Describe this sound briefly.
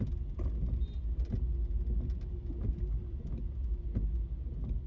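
Car driving: a steady low road and engine rumble heard from inside the cabin.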